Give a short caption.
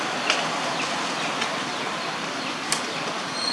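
Steady outdoor hiss of open-air ambience among trees, with a couple of sharp clicks and a few faint, short, high-pitched chirps.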